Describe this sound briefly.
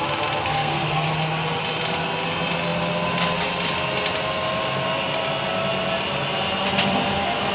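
Inside a moving city bus.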